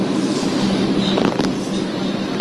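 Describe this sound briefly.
New York subway platform ambience: a steady hum and rumble from a train standing in the station.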